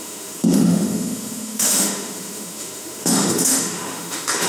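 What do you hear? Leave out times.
Metal cookware clanking: a steel bowl and a metal karahi knocked and set down on a table. About six separate knocks, each with a short ring.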